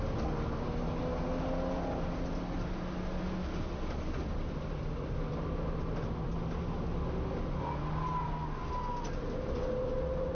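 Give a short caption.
In-cabin sound of a 2007 VW GTI's turbocharged 2.0-litre four-cylinder being driven hard at track pace.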